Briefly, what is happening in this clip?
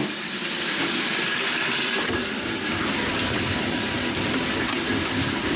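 Water running into a kitchen sink and down its drain line, which has just been snaked to clear a grease clog, with scattered knocks and clatter.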